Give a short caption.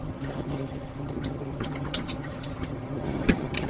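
Scattered small clicks and taps of a screwdriver and screw against the metal chassis of a Commodore C2N tape deck as a screw is fitted.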